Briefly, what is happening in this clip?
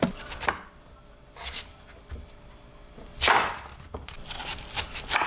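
Chef's knife chopping jicama into matchsticks on a cutting board: runs of quick knife strikes with short pauses between them.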